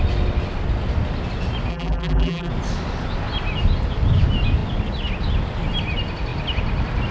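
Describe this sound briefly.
Small birds chirping and calling many times, over a low, uneven rumble.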